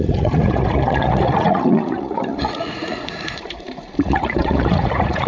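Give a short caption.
Scuba diver breathing through a regulator, heard underwater.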